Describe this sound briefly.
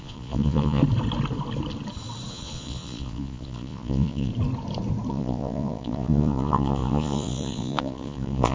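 Scuba divers breathing underwater through their regulators.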